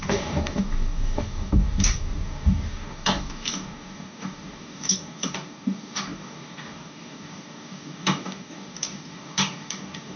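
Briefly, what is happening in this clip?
A hand wrench working bolts on an outboard motor's carburetor: scattered metallic clicks and clinks.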